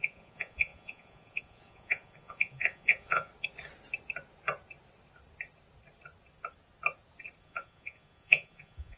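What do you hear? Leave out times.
Pour-over coffee draining through a paper filter.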